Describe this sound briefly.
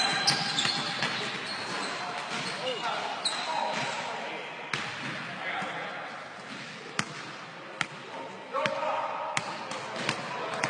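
A basketball bouncing on a hardwood gym floor, a run of sharp, repeated bounces during play, with players' voices calling out between them.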